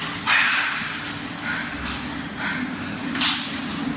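Two brief, sharp slapping swishes of arms and clothing as Wing Chun sparring partners strike and block: one about half a second in, a louder one near the end. A steady low hum runs underneath.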